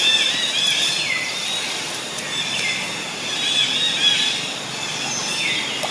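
High-pitched animal calls, several overlapping and repeating, some sliding down in pitch, over a faint outdoor background.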